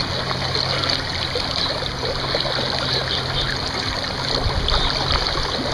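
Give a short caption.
Steady rush and ripple of river current around a wading angler, with light splashing from a hooked salmon thrashing at the surface.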